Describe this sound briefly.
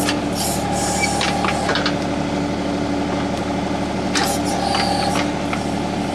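John Deere compact tractor's diesel engine running steadily while driving a John Deere 270B backhoe digging out a tree stump. The engine note shifts several times as the hydraulics take load moving the boom and bucket, with scattered short knocks and scrapes from the bucket working the stump.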